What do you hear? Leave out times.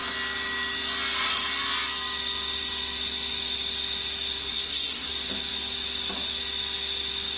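Table saw running at speed with a steady high whine.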